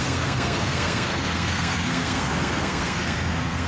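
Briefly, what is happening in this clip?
Distant engine noise.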